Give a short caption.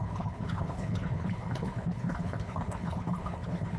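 Moving water bubbling and gurgling steadily, with many small crackles and a faint steady high tone underneath.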